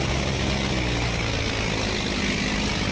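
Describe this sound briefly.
Tractor diesel engines running hard under heavy load in a tochan tug-of-war pull.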